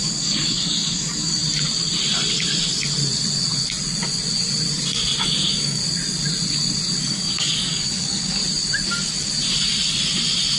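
A steady high-pitched chorus of insects, crickets or cicadas, chirring without a break, with a few sharp clicks over it. The sound cuts out for an instant near the end.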